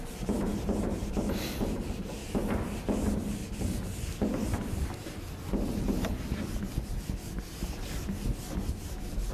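Whiteboard eraser wiping across the board in repeated back-and-forth strokes.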